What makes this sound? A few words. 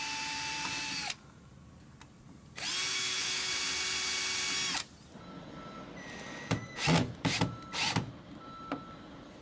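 cordless drill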